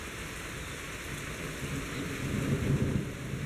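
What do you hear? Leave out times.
Steady rain of a thunderstorm falling.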